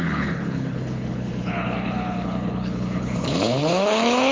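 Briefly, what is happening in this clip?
Car engines pulling away.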